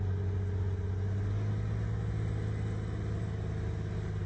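Caterpillar 950F wheel loader's diesel engine running steadily under load as the bucket pushes into a dirt pile, a loud, even low hum.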